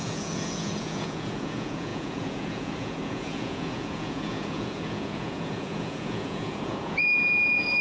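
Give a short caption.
ALCO locomotive diesel engine idling at about 400 rpm, a steady drone.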